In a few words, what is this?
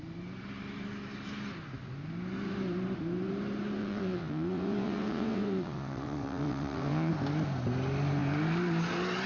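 buggy engine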